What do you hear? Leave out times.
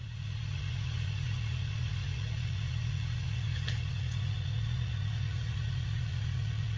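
Kawasaki Z900 inline-four motorcycle engine idling steadily.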